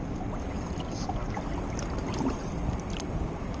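River water washing steadily around shoreline rocks, with a few faint small splashes as a salmon is held by the tail in the current to revive it before release.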